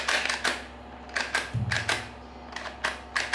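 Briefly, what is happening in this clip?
Handling noise from a hard plastic hot glue gun (3M Polygun AE): irregular clicks and taps of the housing in hand, coming in quick clusters.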